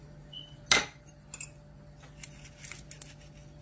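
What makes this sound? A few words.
sesame seeds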